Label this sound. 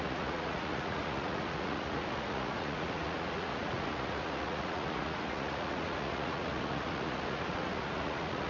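waterfall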